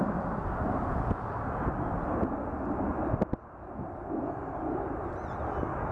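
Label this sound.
jet aircraft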